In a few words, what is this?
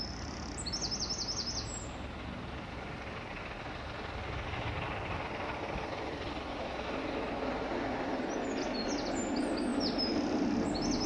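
steam train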